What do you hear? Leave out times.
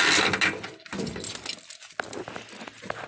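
Rustling and scattered clicks from handling close to the microphone.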